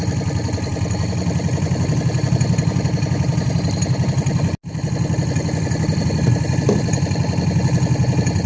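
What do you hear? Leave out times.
Boat engine idling steadily, a fast even chugging.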